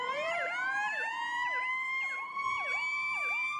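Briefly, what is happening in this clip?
Fire truck's diesel engine running steadily.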